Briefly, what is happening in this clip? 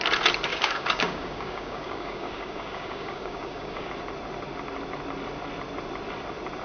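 Slide projector running steadily with its fan hum.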